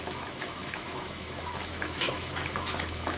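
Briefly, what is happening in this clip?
Coconut milk heating in an aluminium wok, not yet at the boil: a faint low hiss with scattered small ticks and pops.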